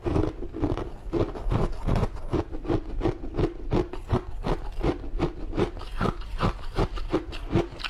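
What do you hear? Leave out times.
Ice chunks being bitten and chewed, a dense, unbroken run of sharp crunches.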